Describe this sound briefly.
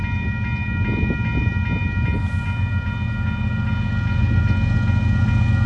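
Union Pacific GE C44ACM diesel locomotives approach and pass hauling a grain train.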